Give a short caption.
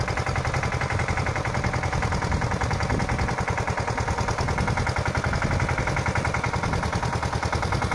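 Lombardini LDA96 single-cylinder air-cooled diesel of a Pasquali 946 tractor running steadily while the tractor works across plowed ground, a rapid, even chugging of exhaust pulses.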